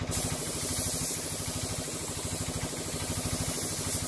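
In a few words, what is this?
spray gun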